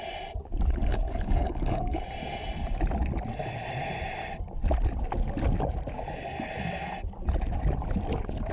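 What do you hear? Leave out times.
Scuba diver breathing through a Kirby Morgan EXO-26 full-face mask's regulator underwater.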